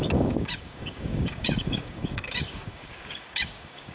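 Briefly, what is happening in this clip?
Birds giving short, harsh, honk-like calls again and again, over an uneven low rumble.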